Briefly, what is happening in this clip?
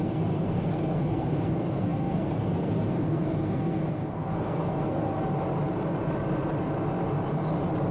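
Steady drone of engine and airflow noise heard inside the cabin of a Boeing 777 airliner climbing out after takeoff, with a faint high whine that fades in and out.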